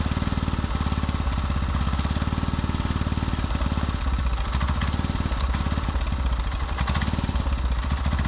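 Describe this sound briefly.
Small single-cylinder pressure washer engine fitted to a go-kart, running continuously, with its governor disconnected and its throttle worked by a rigged cable. It grows louder briefly a few times.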